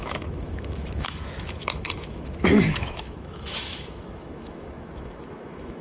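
Clear plastic lure packaging handled and opened by hand: scattered clicks and crackles of stiff plastic as the box is opened and the fishing lure taken out. A brief voice sound a little over two seconds in.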